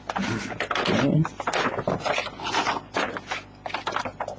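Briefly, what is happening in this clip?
Clear plastic packaging crinkling and rustling as bagged accessories are handled.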